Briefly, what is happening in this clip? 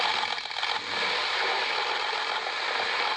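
Audience applauding, a dense even clatter of many hands that breaks out sharply a moment in and holds steady, following the formal designation of a new prime minister.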